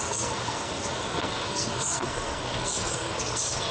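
Chainsaw chain links clicking against the metal of a chain breaker's vise as the chain is set in place: three sharp metal clicks, the loudest about two seconds in. Small birds chirp in the background.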